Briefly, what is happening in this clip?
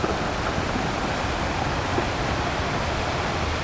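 Steady rush of sea water and wind, with a low rumble underneath.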